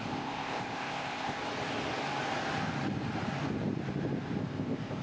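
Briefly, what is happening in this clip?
Beech B200 Super King Air's twin Pratt & Whitney PT6A turboprops at takeoff power during the takeoff roll and liftoff.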